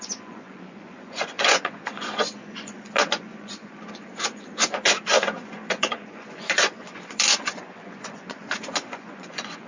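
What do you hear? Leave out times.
Handling noises from MDF boards and a steel rule being moved and set down on a workbench: scattered knocks and taps.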